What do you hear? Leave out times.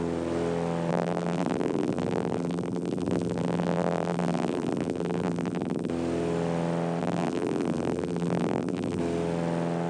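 Small private plane's propeller engine droning steadily at climb power, heard from inside the cabin.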